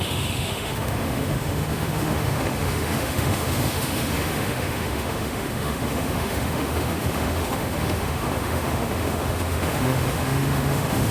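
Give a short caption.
Heavy rain falling steadily on a paved street, an even hiss.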